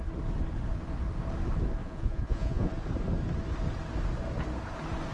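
Wind buffeting the microphone with a steady rush of water along a sailboat's hull under sail.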